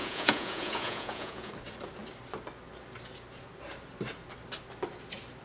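Foam packing peanuts rustling and squeaking as a boxed figure is pulled out of a cardboard shipping carton. There is one sharp knock about half a second in, then scattered light taps and clicks as the box and loose peanuts shift about.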